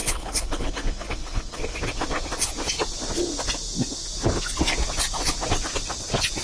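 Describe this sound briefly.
Close-miked eating: biting into and chewing soft cakes, with many small mouth clicks.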